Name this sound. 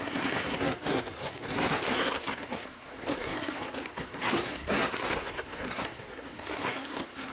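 plastic sheet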